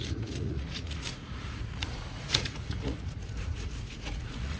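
A knife filleting a fish on wooden planks: scattered scrapes and clicks as the blade works through the scales and along the bones, the sharpest about two and a half seconds in, over a steady low rumble.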